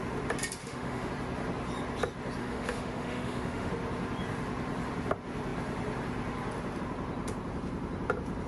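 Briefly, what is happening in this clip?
Meat cleaver chopping whole chickens on a thick wooden chopping block: sharp single chops at irregular intervals, about nine in all, over a steady mechanical hum.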